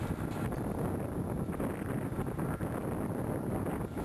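Loud, steady wind rumble buffeting the camera microphone, over the muffled clatter of an excavator demolishing a building's roof and walls.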